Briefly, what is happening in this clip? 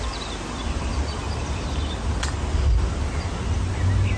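Outdoor ambience.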